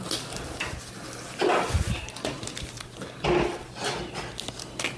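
A few brief rustles and light knocks of handling in a quiet room, with one louder rustle about halfway through and small clicks near the end.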